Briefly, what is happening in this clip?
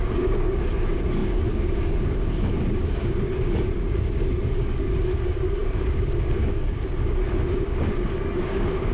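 Steady rolling noise of bicycle tyres with wind on the microphone.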